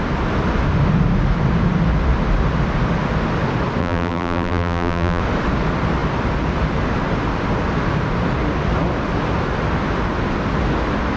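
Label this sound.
river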